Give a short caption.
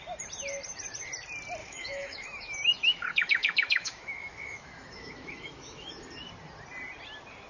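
Wild birds chirping and calling.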